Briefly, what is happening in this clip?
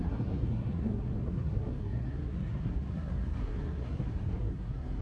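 Wind buffeting the microphone of a camera mounted on a moving motor scooter, with the scooter's small engine running underneath.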